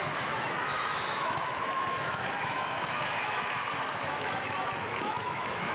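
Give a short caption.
Busy echoing sports-hall din: many overlapping voices from players and spectators, with volleyballs thudding and bouncing across several courts and short high-pitched squeaks or whistle chirps now and then.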